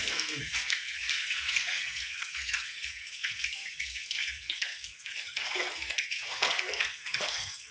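Water churning and splashing steadily as crowded tilapia and gourami thrash at the surface of a shallow concrete pond.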